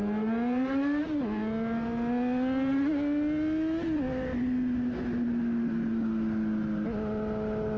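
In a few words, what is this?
motorcycle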